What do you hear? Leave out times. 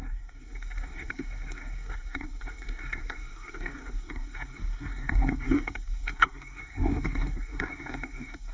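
Honda PCX 125 scooter's single-cylinder engine running as it pulls away and rides.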